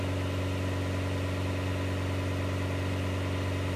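Car engine running steadily at about 2,760 rpm under load on a chassis dynamometer, holding 40 mph during a steady-state test while its MegaSquirt ignition timing is tuned. The engine note and the dyno's running stay constant, with no revving.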